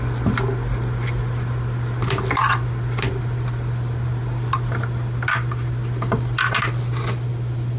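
Scattered light taps and clicks, about a dozen, with the loudest cluster about two and a half seconds in: a pencil knocking against a desk and mouse pad as a cat bats at it.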